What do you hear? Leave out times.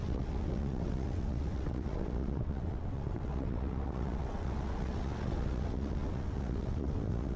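Steady wind rush on a car-mounted microphone over the low, continuous rumble of tyres on the road as the car drives along at an even speed.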